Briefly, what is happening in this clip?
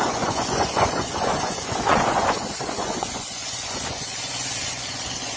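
Small Honda engine running steadily, driving an Aspee HTP high-pressure sprayer pump, with the hiss of the fine spray jet from the lance over it.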